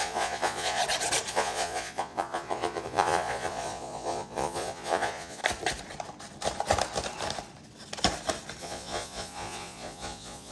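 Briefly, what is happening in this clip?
Rustling and scraping of a hand-made paper funnel against the neck of a plastic Bobo balloon as small foam beads are worked through it, full of small crackles and ticks.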